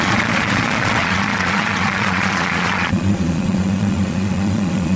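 Steady mechanical hum of a kitchen appliance, with an even hiss over it that cuts off suddenly about three seconds in.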